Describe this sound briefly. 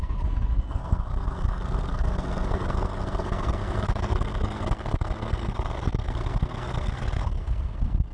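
A 2006 Ram 3500's 5.9-litre Cummins turbodiesel running under load while being driven through a manual gearbox, heard from inside the cab, its pitch rising and falling with throttle and gear changes.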